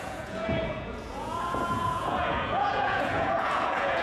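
Players calling out to one another across a large indoor cricket hall, in long drawn-out shouts, with a few sharp knocks of the ball in the first two seconds.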